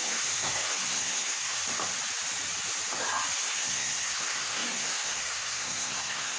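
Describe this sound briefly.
Grated beetroot frying in oil in a kadai, a steady sizzle, with a steel spatula stirring and scraping it through the pan and a few light clinks of the spatula on the pan.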